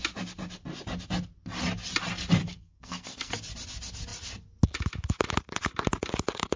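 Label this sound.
drywall rubbing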